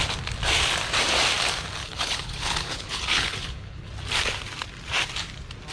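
Footsteps crunching through dry fallen leaves on a forest floor at a walking pace, a crunch every second or less.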